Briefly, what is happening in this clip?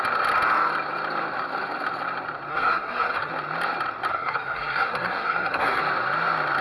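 Figure-8 race car's engine heard from a camera on its hood, the revs rising and falling again and again at low speed, with rattling and two longer stretches of louder rushing noise.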